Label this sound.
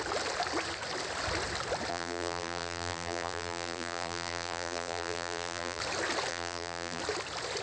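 river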